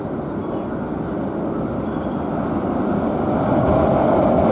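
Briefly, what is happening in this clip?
Odakyu 60000 series MSE Romancecar rolling past along the platform, wheels running on the rails.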